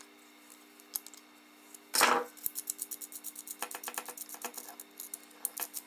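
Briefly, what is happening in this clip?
Fingers handling a small circuit-board module and its thin plastic case parts.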